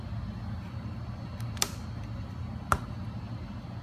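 A steady low hum, with two sharp clicks about a second apart near the middle.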